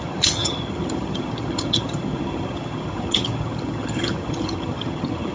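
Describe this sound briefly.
Close-up chewing of crispy fried flounder.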